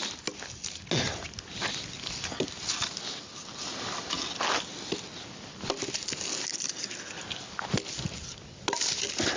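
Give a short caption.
Firewood being broken by hand: many sharp, irregular cracks and snaps of dry wood, with rustling of branches in between.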